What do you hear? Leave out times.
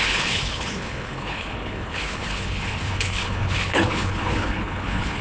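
Soft rustling and scraping as cat food is handled and put down for stray cats.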